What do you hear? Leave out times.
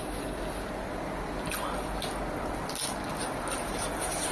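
Close-up eating sounds: chewing and wet squishing as rice and curry are mixed and eaten by hand.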